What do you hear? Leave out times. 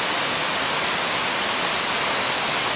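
Steady, even rush of a waterfall pouring into a rock pool.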